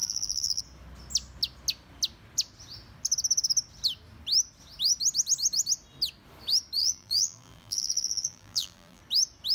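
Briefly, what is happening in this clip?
Van Hasselt's sunbird singing: a busy run of high, thin notes, sharp downward-sweeping chips alternating with short, fast trills, repeated in quick bursts.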